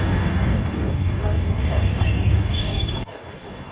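Road traffic on a busy city street: a steady rumble of engines, with scattered voices nearby. It drops away suddenly about three seconds in to a much quieter background.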